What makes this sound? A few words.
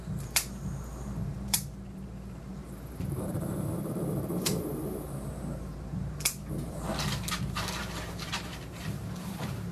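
scissors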